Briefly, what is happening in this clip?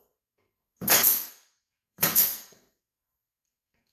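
Pneumatic nail gun firing nails into a wooden beehive frame.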